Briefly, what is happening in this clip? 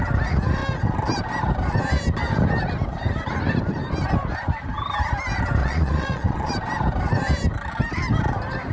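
A large flock of sandhill cranes calling all at once, many overlapping rolling, trumpeting calls over a low rumble.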